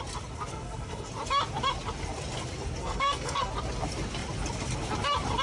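Brown laying hens clucking: short pitched calls in pairs, about four pairs spaced a second and a half or so apart, over a steady hiss. This is the cackling hens make after laying an egg.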